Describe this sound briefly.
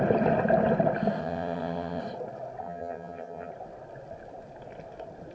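Scuba regulator breathing heard underwater.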